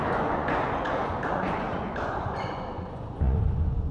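Scattered sharp clicks of table tennis balls striking tables and bats from play around the hall, over a steady hall din. A low rumble comes in about three and a half seconds in.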